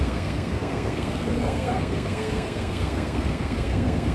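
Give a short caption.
A windstorm with rain: a steady rushing of wind and rain, with gusts buffeting the microphone as a low rumble.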